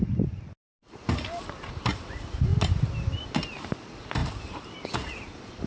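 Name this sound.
knocking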